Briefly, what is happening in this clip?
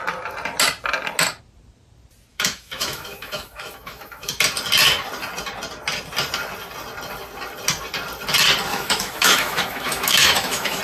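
Balls rolling and clattering through a plastic block marble-run course: many sharp clicks and knocks as they drop onto and hit the plastic tracks, with rolling in between.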